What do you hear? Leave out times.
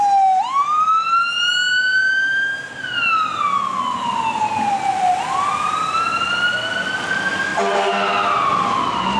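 Fire engine siren of a 2009 Sutphen Shield S2 pumper sounding the wail.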